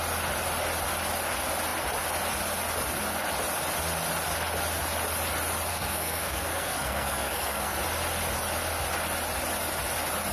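Chicken pieces sizzling in hot liquid in a wok, with a steady rain-like hiss, while a nylon slotted spatula stirs them and now and then scrapes against the pan.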